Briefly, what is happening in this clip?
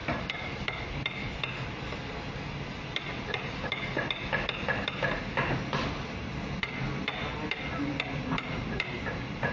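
Wooden mallet tapping the handle of a wood-carving chisel, driving the blade into a wooden panel.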